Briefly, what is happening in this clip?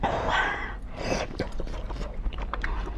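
Close-miked eating sounds: chewing and slurping hot pot food, with many short wet mouth clicks.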